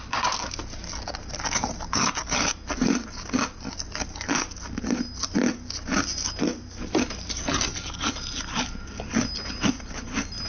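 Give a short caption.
Powdery freezer frost crunching in quick repeated crisp crunches, with a brief break a little before the midpoint.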